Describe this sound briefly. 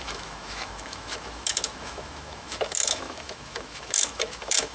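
Ratchet wrench clicking in short irregular runs as a mounting bolt is tightened.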